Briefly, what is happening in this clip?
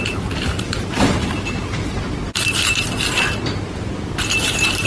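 Green-cheeked conure digging in a small glass ramekin of cut paper straws and crumbled treats, its beak and the straws clinking and rattling against the glass in several short bursts, with the glass ringing.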